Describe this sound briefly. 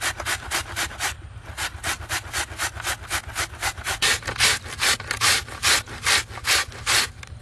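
A peeled raw potato rasped up and down the coarse side of a stainless steel box grater, shredding it into thick strands.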